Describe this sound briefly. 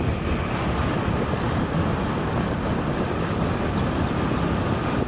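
Wind buffeting the microphone on a moving motorcycle.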